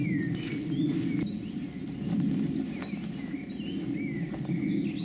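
Woodland ambience: birds singing, with short whistled notes repeated every second or so, over a steady low background noise.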